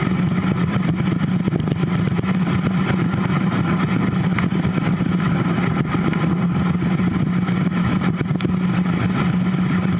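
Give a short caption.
Steady droning wind and rolling noise picked up by a bicycle-mounted camera riding at about 19 mph, with no change through the stretch.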